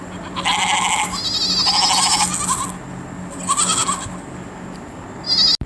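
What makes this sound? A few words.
goat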